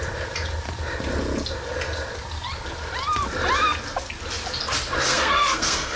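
Newborn kitten, eleven days old, mewing: three or four short, high, thin cries that rise and fall, starting about three seconds in. Faint rustling from handling sits underneath.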